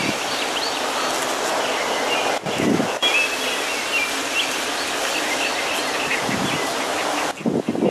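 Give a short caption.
Steady hum of many bees working a flowering holly tree, with scattered bird chirps.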